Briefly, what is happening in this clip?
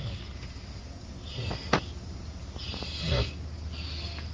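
Sleeping pot-bellied pigs snoring softly.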